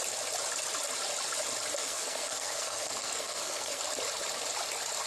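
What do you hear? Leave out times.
Small mountain stream trickling and babbling over rocks into a shallow pool, a steady sound with a few faint drips standing out.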